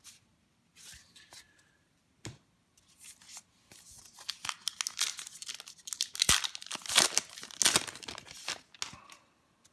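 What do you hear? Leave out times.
Baseball trading cards flipped and slid against one another by hand, a scatter of soft snaps and clicks.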